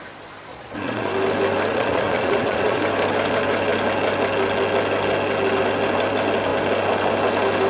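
Singer sewing machine stitching along the edge of curtain fabric: it starts about half a second in, runs steadily at an even speed, and stops shortly before the end.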